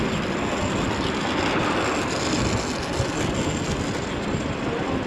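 Steady rush of wind buffeting the microphone, mixed with road noise, while riding an electric scooter.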